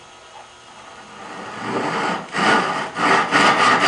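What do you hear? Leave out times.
Backsaw cutting through curly maple in runs of quick, even strokes.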